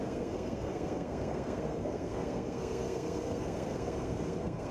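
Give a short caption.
Tillotson 212 single-cylinder minibike engine, governor removed and fitted with a billet rod and flywheel, running flat out at top speed with wind rushing past.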